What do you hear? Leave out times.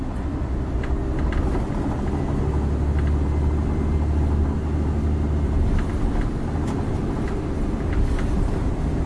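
Scania L113CRL bus's rear-mounted 11-litre six-cylinder diesel heard from inside the passenger saloon while the bus drives, its low note rising and falling as it pulls away and changes gear, over road noise. Occasional short rattles and knocks from the bus body.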